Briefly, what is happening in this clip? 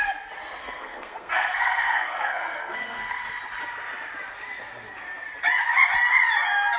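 Gamecocks crowing in the pens, one long crow after another, four in all.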